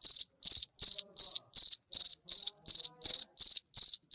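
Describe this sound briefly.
Cricket chirping.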